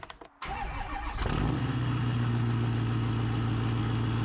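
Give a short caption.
Motor vehicle engines running and revving, in separate cuts.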